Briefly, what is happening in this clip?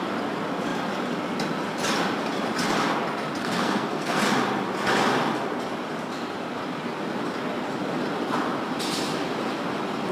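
Car-body assembly hall ambience.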